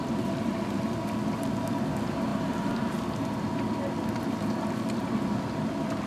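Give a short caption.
Hot oil sizzling and bubbling steadily as battered skewers deep-fry in a large pan, over a faint steady hum.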